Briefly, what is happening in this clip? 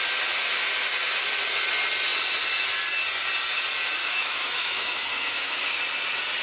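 Guild 1400 W 185 mm circular saw running steadily under load, its blade ripping through hardwood plywood in one long continuous cut.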